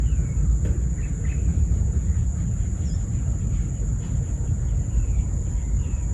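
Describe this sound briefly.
Outdoor evening ambience.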